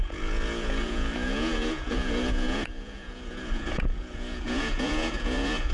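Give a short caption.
Dirt bike engine running as it rides a rough trail.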